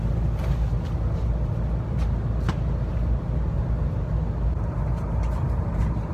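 Steady low rumble of wind buffeting the microphone, with a few light clicks as clothes are hung on a metal drying rack.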